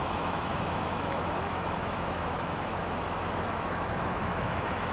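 Steady road traffic noise from cars on a nearby road, with a low engine hum underneath.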